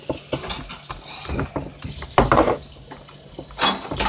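Homemade glue-and-borax slime squished and kneaded by hand in a glass bowl of water: a run of short wet squelches and small splashes, with one louder squelch about two and a half seconds in. This is the squelching noise the slime is being worked to make.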